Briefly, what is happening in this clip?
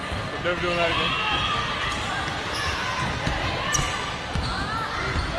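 Basketballs bouncing on a hardwood court in a large indoor stadium, over the chatter of players and spectators.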